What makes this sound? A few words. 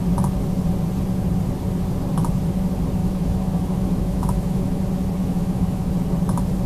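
computer mouse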